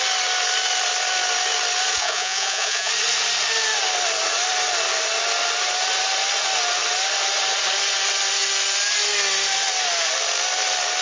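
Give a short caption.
Makita cordless battery chainsaw cutting a round off a log. Its electric motor whines steadily, the pitch wavering a little under load as the chain cuts the wood.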